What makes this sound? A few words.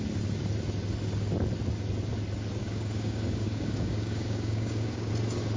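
ATV engine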